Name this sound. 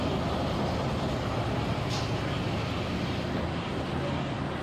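train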